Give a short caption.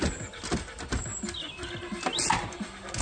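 Trials bicycle hopping along wooden logs: a series of sharp knocks as the tyres land and bounce on the timber.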